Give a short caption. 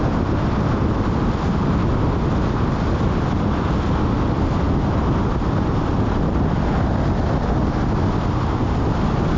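Steady rush of wind and road noise from a moving car, with wind buffeting the microphone.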